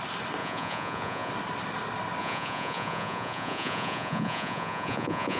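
Shoelace being pulled through the eyelets of a roller-skate boot: soft rubbing and swishing with faint ticks, then a quick run of small clicks near the end.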